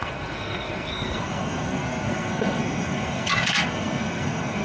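Steady hiss with a single sharp click about two and a half seconds in and a quick run of three or four sharp clicks or clinks about a second later.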